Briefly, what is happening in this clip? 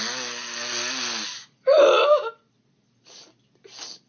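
A boy's exaggerated mock crying.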